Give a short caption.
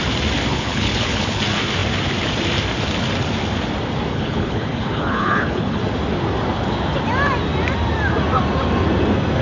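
Splash-pad fountain jets spraying and splattering onto wet paving, a steady rush of water, with children's short shouts now and then.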